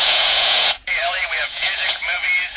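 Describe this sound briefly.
Steady hiss from an amateur FM radio receiver with no signal, heard while the ISS downlink is unkeyed between exchanges.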